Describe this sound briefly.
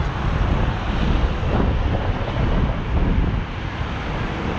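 Wind buffeting the microphone of a camera on a moving bicycle: a steady, gusting low rumble, with city traffic going by underneath.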